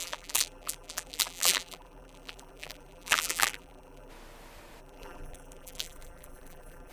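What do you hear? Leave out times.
Close-up eating and wrapper sounds: chewing a bite of chocolate bar, and the foil and plastic wrapper crinkling as it is peeled back, in clusters of sharp crackles.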